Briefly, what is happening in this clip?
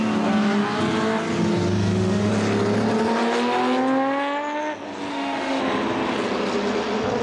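BMW M1 Procar's 3.5-litre M88 straight-six racing engine driven hard, its pitch climbing again and again as it pulls through the gears, breaking at each shift and dropping sharply on lifts and downshifts.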